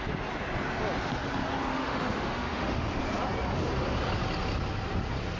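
Steady road traffic noise from passing vehicles, with indistinct voices of people close by.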